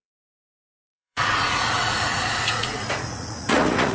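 A heat gun blowing hot air on a low setting, melting the top layer of wax in a container candle: a steady hiss with a low hum that cuts in abruptly about a third of the way in, with a sharp click near the end.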